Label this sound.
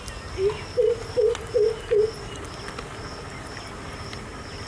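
insect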